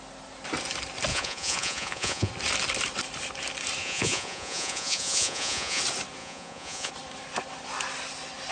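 Bedding and fabric rustling and crinkling as someone moves about under the covers in a small space, with several sharp knocks among the rustles, the loudest about four seconds in.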